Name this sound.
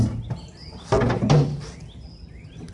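knocking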